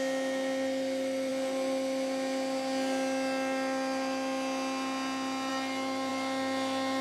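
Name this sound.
router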